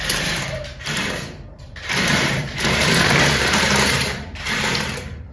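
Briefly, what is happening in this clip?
Battery-powered toy excavator's small electric motor and plastic gears whirring in about four stop-start bursts as its digging arm moves and it drives.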